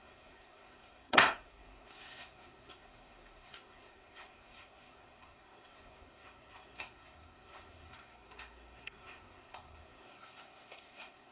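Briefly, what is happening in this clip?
Thin wood veneer strips and a glue bottle being handled on a workbench during a glue-up: scattered soft clicks and rustles.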